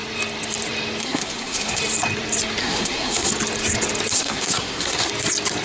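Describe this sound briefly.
Electrical tape being unwound and wrapped around a wiring connector and its corrugated plastic loom: faint crackling and rustling with small plastic clicks. A low steady hum runs underneath.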